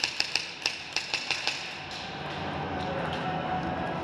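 Airsoft gunfire: a rapid string of sharp cracks, about five a second, for the first second and a half, then a lull, then one loud crack near the end.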